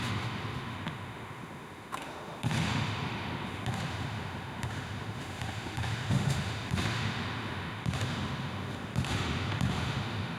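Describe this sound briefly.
Basketball dribbled on a hardwood court, with irregular bounces echoing around a large empty arena.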